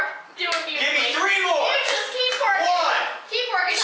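Speech: a high-pitched young voice talking, the words not made out.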